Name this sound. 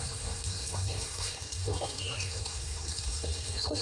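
rooster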